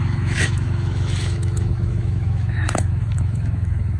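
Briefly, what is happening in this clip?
Wood campfire crackling.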